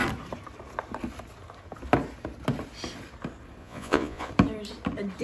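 Hard plastic Mizuno Samurai youth catcher's shin guard being handled, with scattered sharp clicks and knocks from its shell and strap clips, the loudest near the middle and toward the end.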